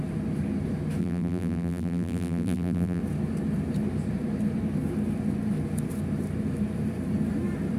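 Steady low rumble and hum inside a Belkommunmash BKM 60102 tram standing still, mixed with traffic alongside, with a few faint ticks.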